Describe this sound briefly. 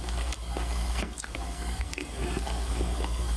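Close-miked eating: wet chewing and mouth clicks while a metal fork and spoon scrape and tap against the plate, many short sharp clicks in a row. A steady low hum runs underneath.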